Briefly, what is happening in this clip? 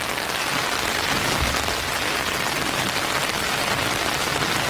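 Steady rain falling, an even hiss that never pauses.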